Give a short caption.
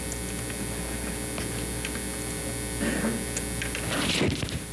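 Steady mains hum from the powered rotating-field apparatus, with a few faint clicks.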